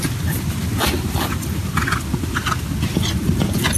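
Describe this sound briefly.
Horse cantering over sand arena footing: irregular muffled hoofbeats and scattered thuds, over a steady low rumble.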